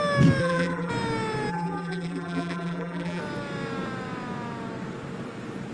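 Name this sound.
machine whine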